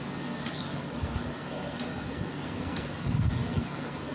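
A few sharp metal clicks as a T-handle spanner turns the bolts of a motorcycle's clutch assembly, with a louder low thump a little after three seconds in, over a steady background hum.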